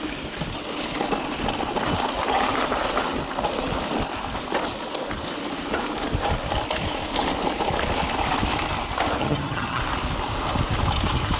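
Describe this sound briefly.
Mountain bike rolling fast over a bumpy dirt trail: tyres rumbling on the dirt, the bike rattling and knocking over bumps, and wind rushing on the camera microphone.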